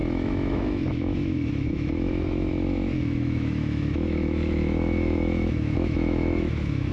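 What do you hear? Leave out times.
Small motorcycle engine running steadily on a dirt trail, its pitch shifting a little up and down with the throttle.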